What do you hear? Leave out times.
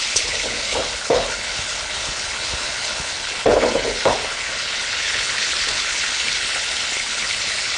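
Steaks frying in hot olive oil with garlic in a nonstick pan: a steady sizzle.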